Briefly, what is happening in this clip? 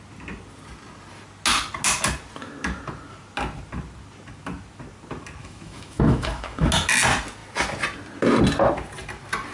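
Intermittent clicks, knocks and rattles of plastic and metal parts on a Mira Event XS power shower being worked apart by hand and with a screwdriver, prying at a clip to free the mixer valve from the pump.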